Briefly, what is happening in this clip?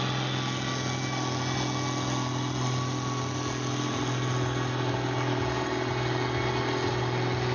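Farm tractor engine pulling a weight-transfer sled under heavy load.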